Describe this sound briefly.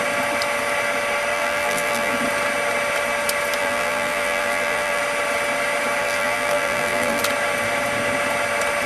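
A steady hum made of several high tones, with a few scattered clicks and taps of hand tools and plastic panel fasteners as motorcycle bodywork is tightened and the light wiring is routed.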